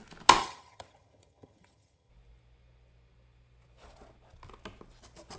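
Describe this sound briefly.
Corrugated cardboard box being torn open by hand.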